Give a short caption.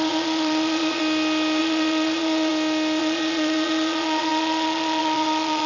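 Router in a Festool CMS router table running at full speed.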